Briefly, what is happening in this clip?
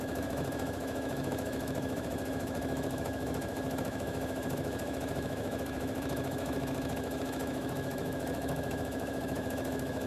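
Sewing machine running steadily without pause, stitching a straight seam through layers of water-soluble film with loose fibres sandwiched between them, its motor giving a constant hum.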